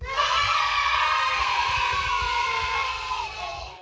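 A group of children cheering together in one long 'yay' that starts about a quarter second in, slowly sinks in pitch and fades out at the end.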